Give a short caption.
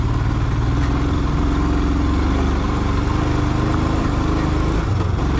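Motorcycle engine running steadily on the move, its pitch drifting slightly up and down.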